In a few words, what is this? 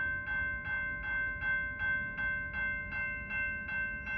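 train horn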